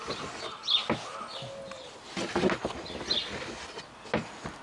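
Three sharp knocks on a wooden board, about a second and a half apart, from a metal pastry wheel and hands handling rolled dough. Birds chirp faintly behind.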